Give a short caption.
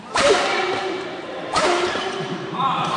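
Badminton racket strikes on the shuttlecock during a doubles rally.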